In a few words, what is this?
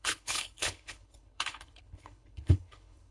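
plastic wrap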